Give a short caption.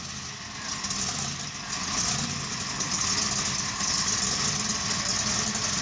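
Engine of a customised early-1950s Chevrolet pickup hot rod with a large hood scoop, idling with a steady low rumble.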